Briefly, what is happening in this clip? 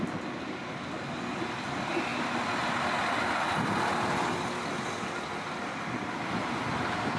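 Irish Rail 22000 class InterCity diesel railcar at the platform, its underfloor engines running.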